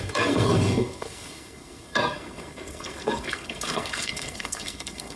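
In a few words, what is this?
pouring food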